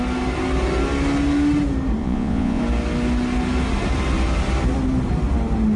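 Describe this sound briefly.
Car engine heard from inside the cabin under hard track driving, its note climbing under acceleration and dropping sharply at each gear change, several times over.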